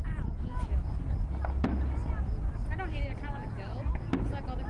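Aerial fireworks shells bursting: three sharp bangs about two and a half seconds apart.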